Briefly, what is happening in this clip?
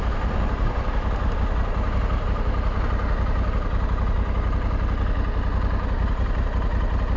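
Honda Africa Twin parallel-twin motorcycle being ridden, its engine running under a steady rush of wind on the microphone.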